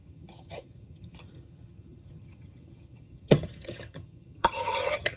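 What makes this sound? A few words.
knife chopping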